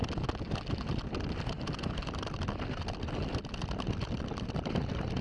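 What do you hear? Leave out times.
Continuous rumble and rattle of a gravity-driven bobsled car running fast along its tubular metal rail track, with wind buffeting the microphone.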